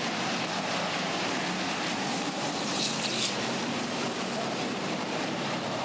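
Several stock-car engines running together loud and steady as the pack races by. A brief high-pitched squeal comes about two and a half seconds in.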